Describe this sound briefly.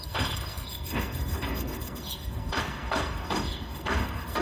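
A hand tool scraping and rubbing against the cast stone of a balustrade base while a large patch repair is worked. The strokes are short and sharp: a few scattered ones early.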